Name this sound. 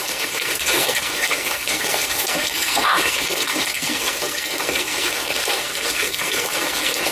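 chicken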